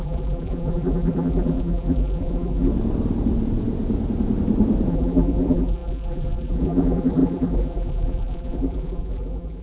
throwing ice and hearing manufacturing sounds across the river